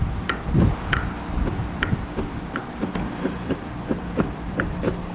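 Light metallic clicks at irregular intervals, about one or two a second, as the gears and synchro ring on a Toyota FJ40 transmission main shaft are worked back and forth by hand: free play the owner thinks is too much. A steady low hum runs underneath.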